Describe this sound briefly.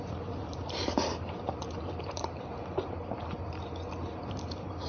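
Close-up chewing and biting of rice and egg curry eaten by hand, with scattered sharp crunchy bites.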